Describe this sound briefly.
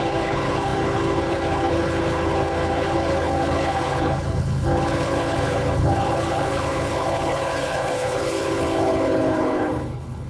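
Air horn of a CSX GE ES44AC diesel locomotive sounding two long chords over the rumble of the approaching train.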